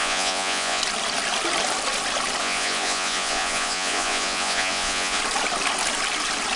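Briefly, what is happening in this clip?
Steady rush of a shallow stream running over rocks, with scattered faint clicks.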